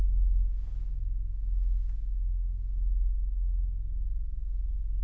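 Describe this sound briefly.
Low sustained drone from the film's score: a deep, steady hum with a faint higher tone held above it.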